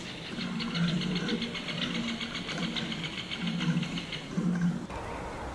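A flock of Eurasian tree sparrows chirping: a fast, even run of high chirps over louder, low, repeated pulses of sound. It cuts off abruptly about five seconds in.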